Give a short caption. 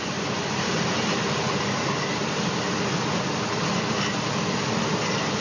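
Combine harvester running in a corn field.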